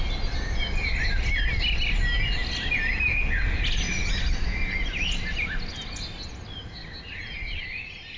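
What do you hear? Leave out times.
A chorus of many small birds chirping and singing at once, short quick overlapping calls, over a low steady rumble.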